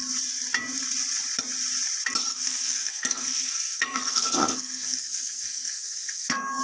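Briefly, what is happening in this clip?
Sliced onions sizzling steadily in hot oil in a metal pot.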